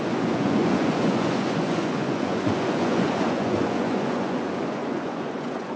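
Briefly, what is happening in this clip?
Ocean surf on a beach.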